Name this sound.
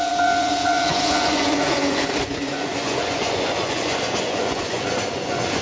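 train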